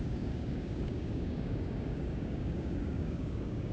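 Steady low rumble of wind buffeting the microphone over the rush of fast river current from a dam spillway.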